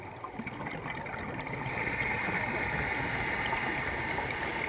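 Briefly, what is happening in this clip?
A dive boat's engine and propeller heard underwater from overhead.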